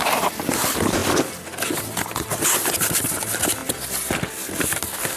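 Cardboard box being opened by hand: packing tape torn off and the flaps pulled open, a busy run of rustling and scraping with many short sharp snaps.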